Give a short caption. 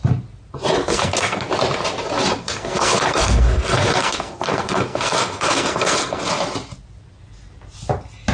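A metal spoon scooping flour out of a paper flour bag.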